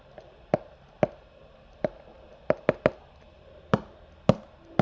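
Stylus tip tapping and clicking against a tablet screen while handwriting, about a dozen sharp, faint clicks at irregular intervals.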